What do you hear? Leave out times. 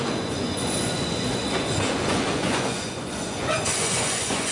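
Freight cars of a slow CSX train rolling over a railroad track crossing: steady wheel noise with frequent clanks and knocks over the crossing and a thin, high wheel squeal.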